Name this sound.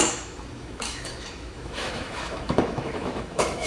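gift box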